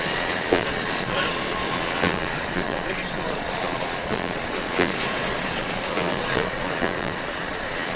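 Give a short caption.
Freight train of tank wagons rolling past close by: a steady rumble of steel wheels on rail.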